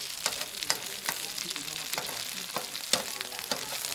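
Beaten eggs sizzling in hot oil in a wok, cooking like an omelette, with a metal skimmer clinking and scraping against the pan again and again.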